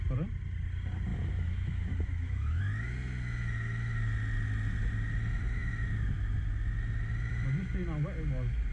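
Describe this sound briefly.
Triumph adventure motorcycle's three-cylinder engine running steadily at low speed.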